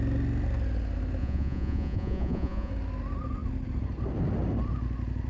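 KTM 1290 Super Adventure R's V-twin engine, fitted with an aftermarket Akrapovič exhaust, running at low town speed. The engine note dips and picks up a couple of times with the throttle.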